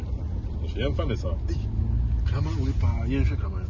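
Steady low rumble of a car's engine and road noise heard from inside the cabin while driving, with voices talking over it in short stretches.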